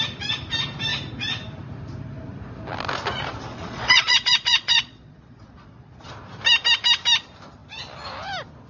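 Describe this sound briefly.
Red-breasted parakeets calling.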